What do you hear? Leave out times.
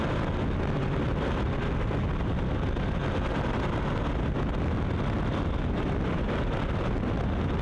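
Formula Easter single-seater race car engine under hard acceleration, heard from the open cockpit through heavy, loud wind and engine noise on the microphone.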